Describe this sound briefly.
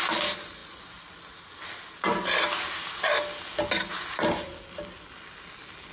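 Metal spatula scraping and knocking against a stainless steel pan as diced bell peppers and celery are stir-fried without oil, over a faint sizzle. The scraping comes in irregular bursts with quieter pauses between them.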